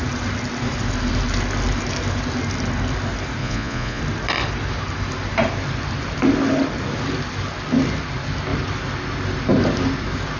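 Liquid stirred in a cooking pot, with a handful of separate knocks of a utensil against the pot. The first knock, about four seconds in, is the loudest.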